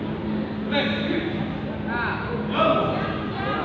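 Voices shouting and calling in a large hall, with several separate calls and the loudest one about three seconds in.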